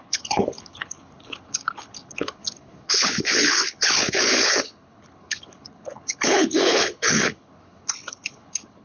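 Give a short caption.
Close-miked eating of roasted beef bone marrow.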